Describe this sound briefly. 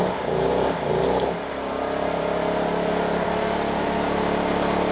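Wen 56203i inverter generator's small single-cylinder engine running under a heat-gun load. It runs steadily.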